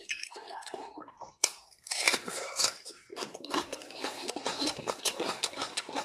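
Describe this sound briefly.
Close-miked chewing and biting of chicken curry, heard as a continuous run of irregular mouth clicks and noisy mouthfuls.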